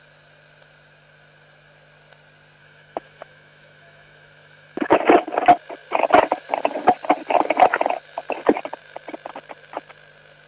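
Radio channel hiss with a steady low hum, broken by a couple of clicks, then a loud burst of harsh crackling, garbled transmission about halfway through that lasts about three seconds before trailing off into scattered crackles.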